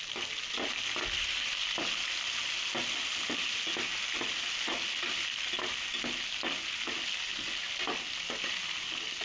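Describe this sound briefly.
Onions, green chillies and tomatoes sizzling in hot oil in an aluminium pot, stirred with a flat metal spatula that scrapes and clicks against the pot again and again.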